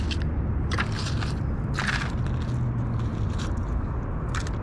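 Scattered crackling and scraping as gloved hands handle a fishing magnet caked with rusty muck and debris, over a steady low rumble.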